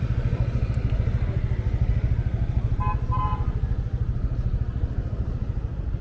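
A motorcycle engine running close by with a steady low rumble, and two short beeps about halfway through.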